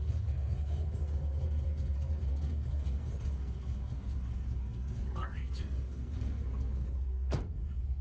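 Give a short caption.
1971 Chevrolet Chevelle's 454 big-block V8 running with a steady low rumble.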